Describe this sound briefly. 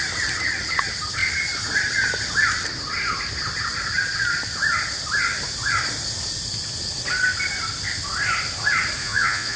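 Birds chirping over and over, with a steady high-pitched insect drone behind them.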